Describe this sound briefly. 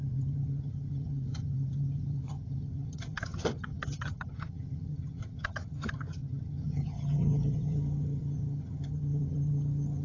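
Car engine and road noise heard from inside the cabin while driving slowly.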